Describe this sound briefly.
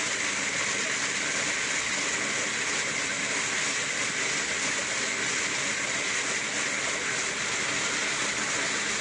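Wooden slat mill running under a trotting dog: its slats and rollers make a steady, unbroken rolling noise.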